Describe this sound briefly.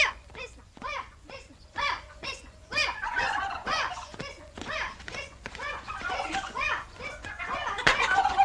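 Domestic turkeys gobbling.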